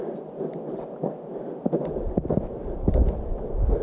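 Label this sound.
footsteps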